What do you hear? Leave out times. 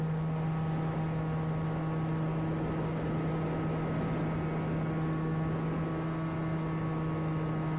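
RC airplane's motor and propeller heard from the onboard camera in flight: a steady pitched drone that shifts with throttle.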